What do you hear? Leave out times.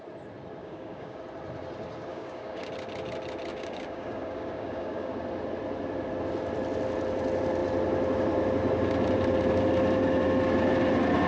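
A train passing by.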